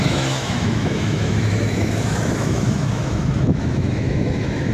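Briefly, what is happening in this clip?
Road traffic on a highway: several vehicles, motorcycles among them, pass one after another, their engine and tyre noise swelling and fading over a steady traffic hum.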